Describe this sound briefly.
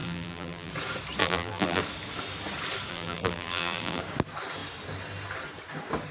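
LG top-loading washing machine running, its motor humming and water churning in the tub, with a few knocks. It is washing again after a faulty capacitor that had stopped the wash and spin was replaced.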